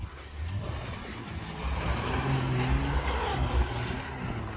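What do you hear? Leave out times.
Volvo XC90 SUV engine revving under load as it drives on packed snow.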